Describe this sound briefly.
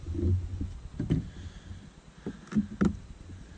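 Close handling noise from hands and a sleeve working among engine-bay wiring: irregular low rubbing rumbles broken by a few sharp clicks of wire and plastic connector.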